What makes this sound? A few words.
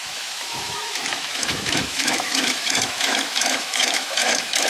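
mechanism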